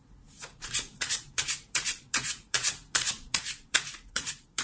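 A deck of Lenormand cards being shuffled by hand: a quick run of crisp card slaps, about three or four a second, starting about half a second in.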